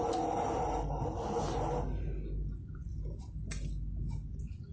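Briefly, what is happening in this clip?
Eating rice with the hand: fingers mixing rice and dal on a plate.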